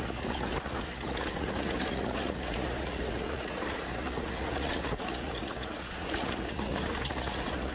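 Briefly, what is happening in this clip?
YT Decoy mountain bike descending a rocky dirt trail at speed: tyres rumbling and the bike rattling over rocks and roots, with wind on the microphone.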